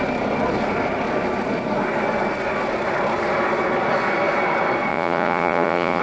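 Air ambulance helicopter climbing away after take-off. Rotor and engine noise run steadily, with a steady high whine over the top.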